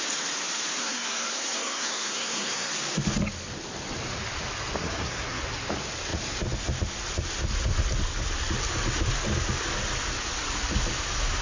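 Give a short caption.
Underground stream flowing through a cave passage: a steady rushing of water that becomes heavier.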